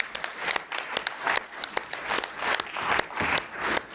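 A small audience applauding: many separate, irregular hand claps rather than a dense roar.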